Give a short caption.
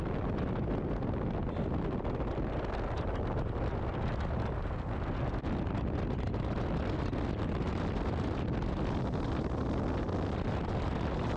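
Steady, loud wind noise on the microphone over the road noise of a moving vehicle.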